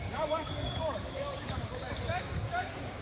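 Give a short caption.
Basketballs bouncing on a hardwood gym floor among indistinct voices, echoing in a large gymnasium, with many short sharp knocks throughout.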